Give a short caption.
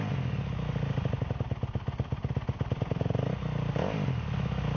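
A 2011 Honda CRF250R's single-cylinder four-stroke engine being kick-started for the first time after a top-end rebuild. A few knocks of the kick-starter come first.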